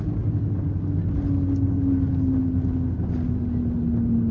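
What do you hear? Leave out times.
Boeing 737-700 heard from the cabin during the landing rollout: the CFM56-7B engines' hum falls slowly in pitch as they spool down, over a steady low rumble of the aircraft rolling on the runway.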